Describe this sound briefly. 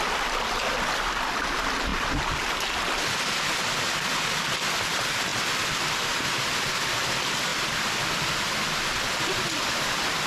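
Stream water running steadily over rocks, with a small waterfall spilling into a pool.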